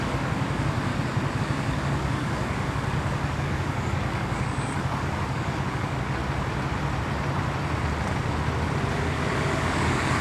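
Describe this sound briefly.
Road traffic on a busy city street: a steady wash of cars driving past.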